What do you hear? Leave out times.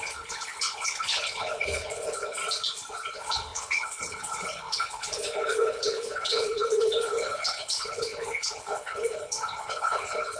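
Hands scrubbing and lathering a wet kitten's soapy fur: many small wet squelches and water drips, over a faint steady run of water.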